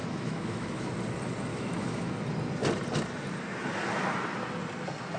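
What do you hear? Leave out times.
Steady tyre and engine rumble of a car driving along, heard from inside the cabin.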